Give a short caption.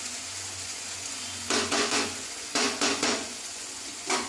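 Grated bottle gourd sizzling in a pan as a wooden spatula stirs it and knocks against the pan.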